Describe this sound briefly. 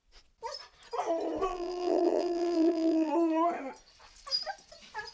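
Husky-type dog howling.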